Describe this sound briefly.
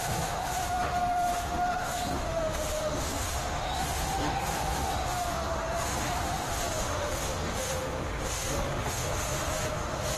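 A siren.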